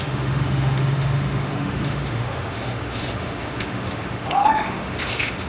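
Mouth sounds of eating a Cornetto ice cream cone: scattered wet smacks and clicks, with one short squeaky sound about two-thirds of the way through, over a steady low hum.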